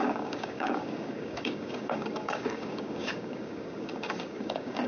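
Hands handling a small plastic doll and its plastic ball case: a short rustle at the start, then a few light clicks and taps spread over the next few seconds.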